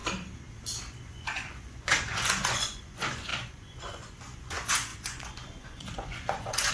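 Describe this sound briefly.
Plastic toy racetrack pieces being taken out of a cardboard box and set down, with irregular clacks, knocks and rustling.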